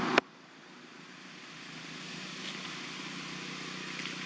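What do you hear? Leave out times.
Steady outdoor background noise with a low hum, broken by two abrupt jumps in level.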